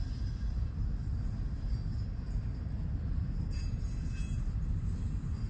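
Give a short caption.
Double-stack intermodal freight train rolling past: a steady low rumble of steel wheels on the rails, with thin high-pitched wheel squeals coming and going.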